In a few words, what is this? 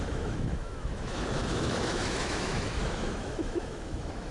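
wind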